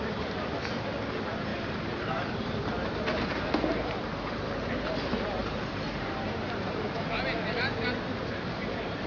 Sevilla, Provinz Sevilla, Spanien - Sevilla - street marathon
On the Calle Parlamento de Andalucia. The sound of the bells of the Macarena Church and hundrets of feets running at a city marathon.
international city sounds - topographic field recordings and social ambiences
Sevilla, Spain, October 2016